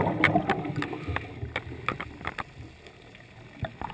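Underwater sound of a scuba diver's exhaled regulator bubbles gurgling and fading out over the first second or so, followed by a quieter stretch of scattered sharp clicks.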